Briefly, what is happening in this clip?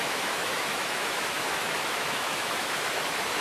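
A tall, narrow waterfall pouring down a rock face: a steady, even rush of falling water that never changes.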